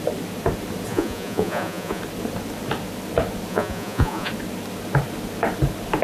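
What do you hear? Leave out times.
A spoon clicking and scraping against a plastic bowl as ground agushie (melon seed) is mixed with water into a paste.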